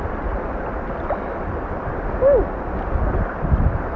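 Steady wash of water around a kayak with wind rumbling on the microphone, a few low surges near the end. A short rising-and-falling tone sounds about halfway through.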